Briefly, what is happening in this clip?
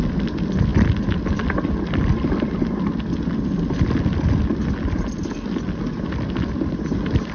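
Bicycle tyres rolling over a gravel path, picked up by a phone mounted on the bike: a steady low rumble with dense crackling.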